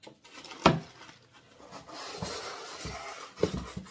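Handling the packaging of a boxed glass canister: a sharp knock about a second in, then rustling of plastic wrapping and packing inserts as the jar is lifted out of its cardboard box, with a couple more knocks near the end.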